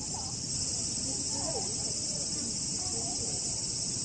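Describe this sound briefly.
A chorus of cicadas droning steadily, a constant high-pitched buzz of summer insects that does not change.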